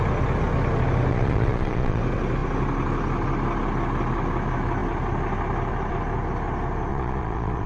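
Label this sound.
diesel truck engine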